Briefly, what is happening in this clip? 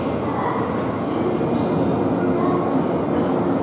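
Station platform ambience around a stationary Izukyu 2100 series electric train: a steady hum with a faint held tone, and indistinct voices of people on the platform.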